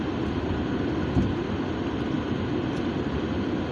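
Steady low cabin noise inside a car, with one soft thump about one and a half seconds in.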